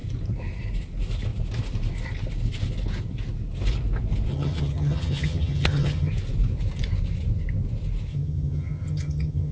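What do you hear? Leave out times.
Inside a car's cabin while it is driven slowly: a steady low rumble of engine and tyres, with scattered sharp clicks.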